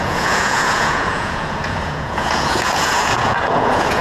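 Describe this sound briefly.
Ice hockey play: skate blades scraping and carving on the ice, with sharp clacks of sticks and puck.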